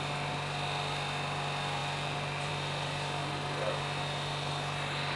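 Kitchen range hood fan running with a steady hum.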